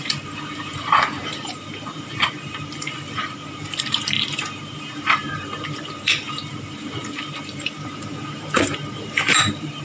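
Hands working a wet chermoula spice marinade into a chunk of meat in an earthenware dish: soft, faint wet squelches and drips, with a few sharp clicks and knocks, the loudest near the end, over a steady low hum.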